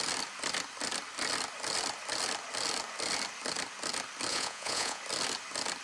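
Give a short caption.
HO scale model train running fast past close by.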